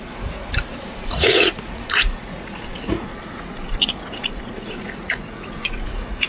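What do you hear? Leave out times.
Close-up eating sounds: chewing mouthfuls of chicken soup.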